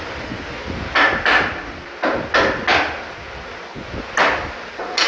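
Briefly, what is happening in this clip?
Sharp knocks on the wooden bed-end frame as its rails and panels are knocked together into their joints.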